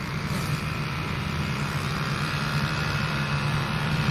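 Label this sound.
vehicle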